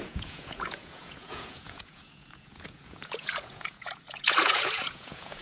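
Light knocks and clicks of handling gear in a small fishing boat, with a short splash of water about four and a half seconds in.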